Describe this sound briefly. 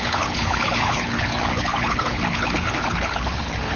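Steady trickling, running water.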